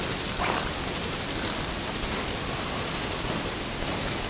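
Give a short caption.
Steady wind noise on the microphone.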